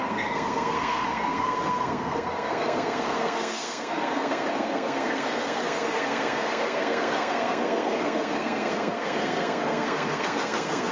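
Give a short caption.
Norfolk Southern freight train powered by GE Dash 9-40CW and SD70M-2 diesel locomotives.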